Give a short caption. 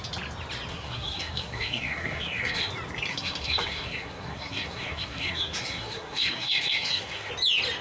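Purple martins chattering from their gourd houses.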